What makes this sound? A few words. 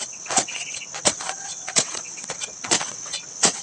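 digging tool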